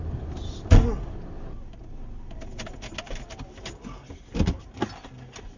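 Inside a car cabin: a heavy low thump about a second in, then a run of small clicks and rattles with a jangle of keys, and a second thump near the end, over a steady low rumble.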